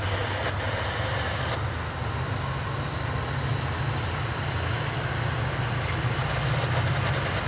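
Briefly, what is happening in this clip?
Freight train led by a SOO Line GMD SD60 and two EMD SD40-2 diesel locomotives approaching under power.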